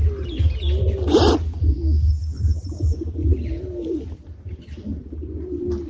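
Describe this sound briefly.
Doves cooing over and over in low calls.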